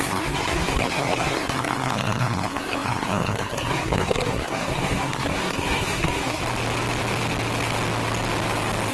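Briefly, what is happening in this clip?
Racing car's engine heard from inside the cabin, running hard around the circuit as a loud, steady drone.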